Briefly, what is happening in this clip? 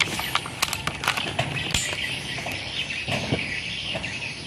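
FX Bobcat PCP air rifle firing.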